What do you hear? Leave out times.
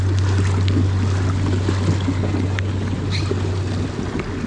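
Light metallic clinking and rattling of a lure and hooks being handled.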